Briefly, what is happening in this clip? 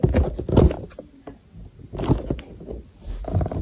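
Scissors cutting through the side of a cardboard toy box, with scattered snips, crinkles and handling scrapes of the packaging.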